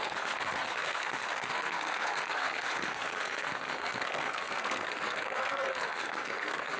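Large crowd applauding: dense, steady clapping from many hands.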